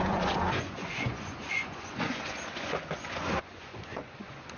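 An even water-and-wind noise that stops about a second in, followed by scattered light clicks and knocks, such as hands handling a hatch and gear on a boat.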